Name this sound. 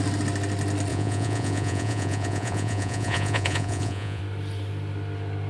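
sewing machine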